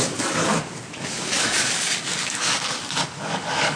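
Crumpled paper towel rustling and rubbing across the wooden top of an archtop guitar, with scattered light scrapes and ticks of handling.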